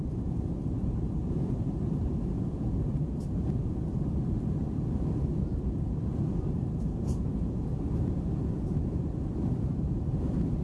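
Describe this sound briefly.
Steady low rumble inside the cabin of an Airbus A321-231 in flight: airflow over the fuselage and the drone of its IAE V2500 turbofans. A couple of faint clicks from the cabin.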